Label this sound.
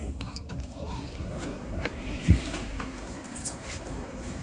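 footsteps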